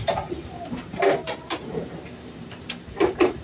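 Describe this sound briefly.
Irregular light clicks and taps of a screwdriver and copper wire against the neutral bar and steel enclosure of a breaker sub-panel, as the neutral wire is set under its terminal screw and tightened.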